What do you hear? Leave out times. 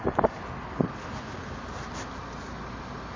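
Steady noise of a car driving slowly: low engine and road rumble heard from inside the cabin, with wind.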